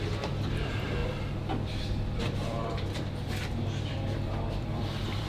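Indistinct background voices over a steady low hum, with a few light knocks.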